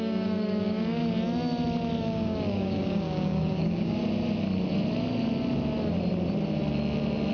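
DJI F450 quadcopter's brushless motors and propellers running in flight, heard close up from the drone's onboard camera: a loud, steady buzz whose pitch wavers up and down as the throttle shifts.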